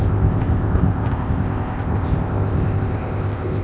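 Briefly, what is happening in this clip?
Shoreline harbour ambience: wind rumbling unevenly on the microphone.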